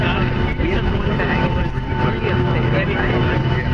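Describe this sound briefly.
Steady cabin drone of a Boeing 757 taxiing after landing, the engines at low power giving a constant hum with steady whining tones.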